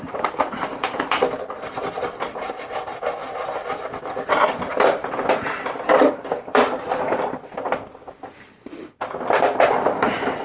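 Toothbrush bristles scrubbing dust out of the ridges of a vintage plastic Imperial Shuttle toy, a dry scratchy rubbing in quick strokes. Several sharp knocks come around the middle, and the scrubbing stops briefly near the end before starting again.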